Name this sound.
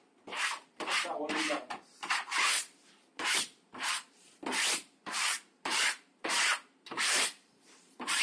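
sponge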